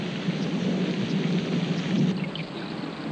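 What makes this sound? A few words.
rain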